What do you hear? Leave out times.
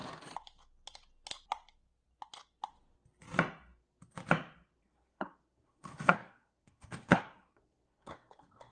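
A hand-operated food chopper with a glass bowl rattles in dense bursts as its blades spin, mincing onion. In between, a knife cuts through an onion onto a wooden cutting board in four sharp chops with a few lighter taps.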